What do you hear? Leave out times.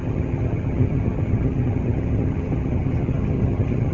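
Hankyu 8300 series electric train heard from the cab, running and pulling into a station. There is a continuous rumble and a steady electrical hum.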